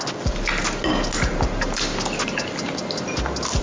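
Scattered light clicks and taps of chopsticks against plates and bowls during a meal.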